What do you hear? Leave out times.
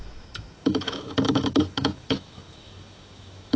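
Sharp knocks and clicks from hand tools and parts being handled during work in a car's engine bay.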